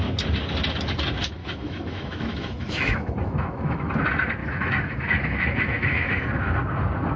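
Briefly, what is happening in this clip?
Automatic tunnel car wash heard from inside the car: steady rumbling of the wash machinery, with water spraying and cloth brushes scrubbing against the glass and body.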